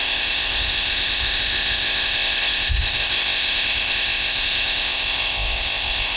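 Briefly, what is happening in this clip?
Gas brazing torch flame hissing steadily while it heats the workpiece for silver brazing.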